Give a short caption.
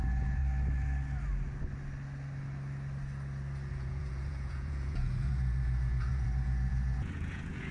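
Hamm tandem asphalt roller's diesel engine running steadily, its note shifting a couple of times.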